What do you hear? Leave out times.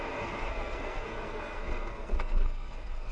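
Dirt bike engine revving up and down as it is ridden over a motocross track, with a steady low rumble of wind on the microphone.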